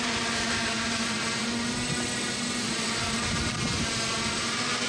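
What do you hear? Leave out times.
Quadcopter's motors and propellers whirring steadily in flight: a buzzing drone with a whine above it that wavers as the motors adjust their speed.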